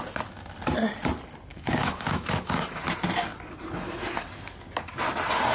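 Cardboard shipping box being opened by hand: a quick run of sharp cardboard clicks and knocks, then a rougher scraping and tearing rustle for the last few seconds.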